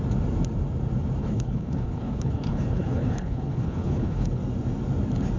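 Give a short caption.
Car engine and road noise heard from inside the cabin while driving: a steady low rumble, with small clicks now and then.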